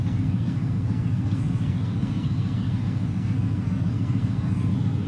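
A steady low hum of many honey bees buzzing around an open hive.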